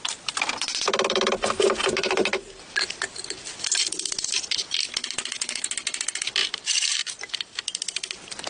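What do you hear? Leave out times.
Rapid clicks and knocks of hand-tool work on wooden boards and timber, coming in quick runs with short pauses.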